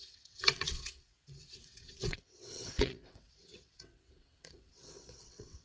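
Spatula scraping stiff, half-whipped body butter off the sides and bottom of a metal stand-mixer bowl: a run of irregular soft scrapes and squishes, with a few louder knocks about half a second in and again near the middle.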